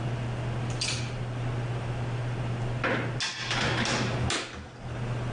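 Metal tool-and-parts clatter on a workbench: a single light click about a second in, then a short run of sharp metallic clinks and knocks from about three to four and a half seconds in, as a long screwdriver is set down and the transmission case is handled. A steady low hum lies underneath.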